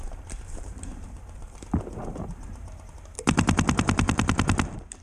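Paintball marker firing: one single pop, then a fast full-auto burst of about a dozen shots a second lasting about a second and a half.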